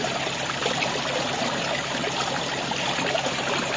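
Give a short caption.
Water running and splashing steadily into a small pond.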